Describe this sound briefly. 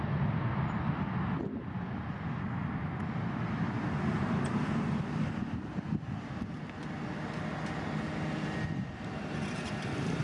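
CFM LEAP-1B turbofan engines of a Boeing 737 MAX 8 running loud and steady as the airliner decelerates along the runway on its landing rollout.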